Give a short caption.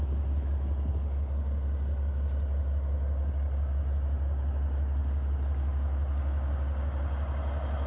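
Caterpillar 3406E inline-six diesel of a 1998 Peterbilt 379EXHD idling steadily with a deep, even rumble.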